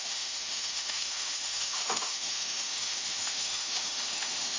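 Gambas searing in hot olive oil in a frying pan over high heat: a steady sizzle as they take on colour.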